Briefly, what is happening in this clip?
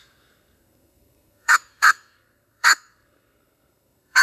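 Hand-blown squirrel call sounding short, sharp barks, singly and in quick runs of two to seven with pauses between, imitating a squirrel's bark to call one in.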